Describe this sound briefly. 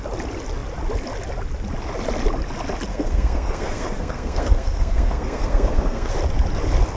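Wind buffeting the microphone in low gusty rumbles over the wash of lake water around a wading angler.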